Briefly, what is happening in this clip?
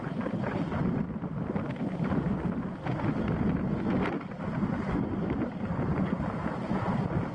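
Wind buffeting the microphone of a camera on the roof of a moving car, an uneven rush with constant short flutters, over the car's steady driving noise.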